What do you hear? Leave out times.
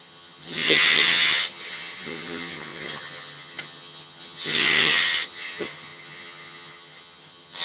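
A Hungarian vizsla puppy snoring in its sleep.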